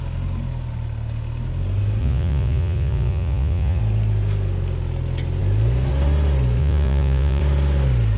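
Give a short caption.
A Mitsubishi Pajero 4x4's engine pulling it up a rutted dirt slope.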